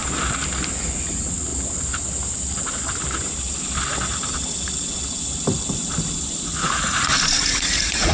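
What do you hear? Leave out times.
A steady high insect buzz.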